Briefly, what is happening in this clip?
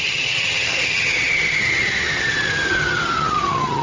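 Table saw starting up and cutting a walnut leg in a taper jig, with steady sawing noise.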